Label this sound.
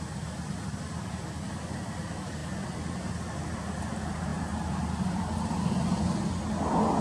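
vehicle engine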